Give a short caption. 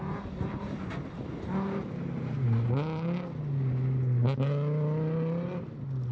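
Rally car engines being driven hard on a gravel course, revving high and dropping back as the cars brake, slide and accelerate.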